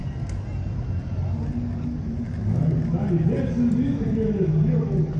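Indistinct voices talking nearby over a steady low rumble, likely the open-air din of a busy street.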